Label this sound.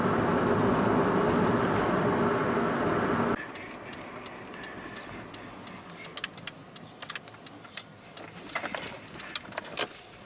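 car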